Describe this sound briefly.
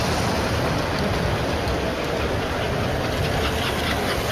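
O-gauge model trains running on three-rail track: a steady rumble and whir of wheels and motors.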